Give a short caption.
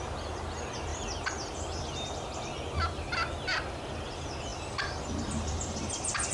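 Young wild hen turkey clucking.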